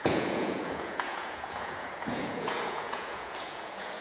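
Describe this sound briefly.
Table tennis rally: the celluloid ball clicking off rubber paddles and the table at irregular intervals, echoing in a large hall. Two heavier thumps stand out.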